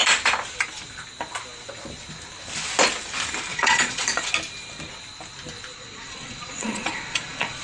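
Metal clinks and taps of a screwdriver and screws on the metal gear housing of a marble cutter as the housing screws are tightened, the loudest knocks about two and a half and three and a half seconds in.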